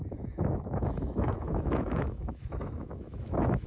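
Wind buffeting a phone's microphone, with irregular rustling and knocks of handling and footsteps through sagebrush.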